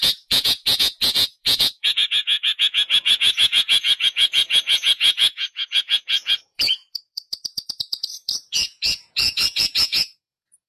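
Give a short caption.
Long-tailed shrike (pentet) singing.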